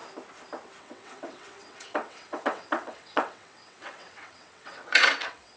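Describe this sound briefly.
Hand screwdriver turning screws into a metal latch plate on a wooden table underside: a run of small irregular clicks and squeaks.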